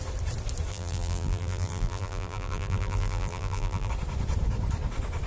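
American bulldog panting steadily close by, in quick, even breaths.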